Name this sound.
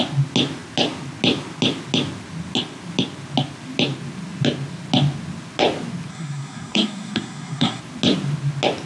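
keyboard clicks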